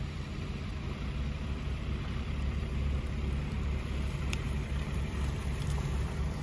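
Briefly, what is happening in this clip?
Fendt 720 Vario tractor's six-cylinder diesel engine running under load while pulling a reversible plough. It is a steady low drone that grows steadily louder as the tractor draws near.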